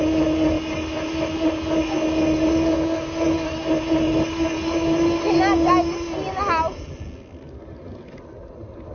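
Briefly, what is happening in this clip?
Electric motor of a battery-powered ride-on vehicle whining at a steady pitch over rumbling wheel and wind noise while driving.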